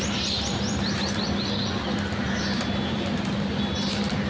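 A quiet room with a steady low electrical hum and the faint scratch of a ballpoint pen writing on notebook paper. A few faint, high, quick chirps come in the first second or so.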